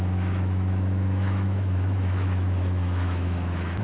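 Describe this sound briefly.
Fiat 147's four-cylinder engine running through a cheap homemade modified exhaust, heard from inside the cabin while driving.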